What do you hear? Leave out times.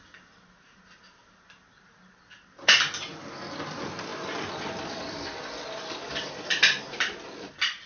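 Small analogue model locomotive running along its track on an automatic shuttle layout.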